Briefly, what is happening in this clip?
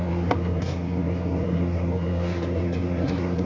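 Scattered knocks and clicks.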